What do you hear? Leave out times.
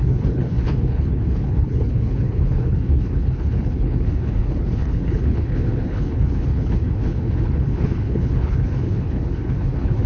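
Steady low rumble of a car driving along a paved road: engine and tyre noise at an even cruising pace.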